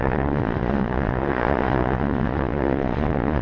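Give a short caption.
Longboard on Rayne 65 mm urethane wheels rolling fast down asphalt: a steady loud rumble mixed with wind buffeting the action camera's microphone.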